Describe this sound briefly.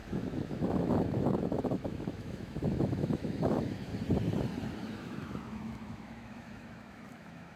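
A car drives past on the road.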